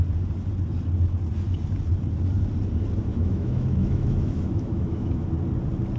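Steady low rumble of a car heard from inside the cabin: engine and road noise while driving in traffic.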